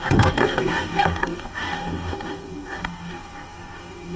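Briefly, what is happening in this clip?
Wind buffeting an action camera's microphone, with rustling and scraping of clothing and harness, in two long noisy spells.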